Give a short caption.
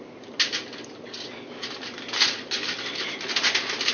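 Crinkling and crackling of the wrap around a large burrito as it is folded and pressed by hand.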